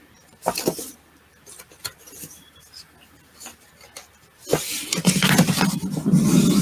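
Paper handling: a few faint rustles, then from about four and a half seconds in, a click followed by steady rustling and rubbing as a torn book page is slid into a journal and smoothed flat by hand.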